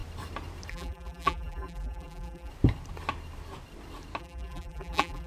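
Scattered light clicks and knocks of Solex 3800 moped parts and tools being handled during assembly, about half a dozen in all. The loudest is a dull knock about two and a half seconds in, over a faint low hum.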